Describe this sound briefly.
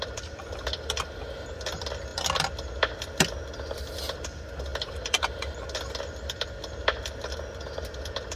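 Recorded wood fire crackling: irregular pops and snaps over a steady low hum.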